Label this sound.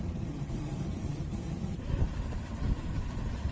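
outboard motor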